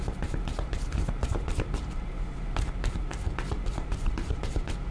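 A deck of cards being shuffled by hand: a quick, irregular run of card clicks, several a second.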